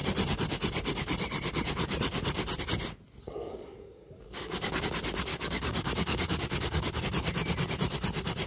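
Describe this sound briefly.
Hazel-wood hand-drill spindle spun back and forth by hand in a dry bay-laurel hearth board.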